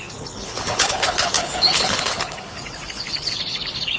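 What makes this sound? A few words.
bird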